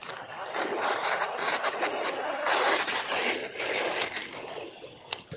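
Fast-flowing river water with the whir of a spinning reel being cranked as a casting lure is retrieved: an uneven hiss that swells and fades, with a few faint clicks.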